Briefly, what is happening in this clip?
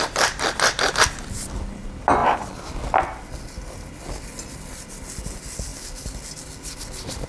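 Wooden pepper mill grinding peppercorns.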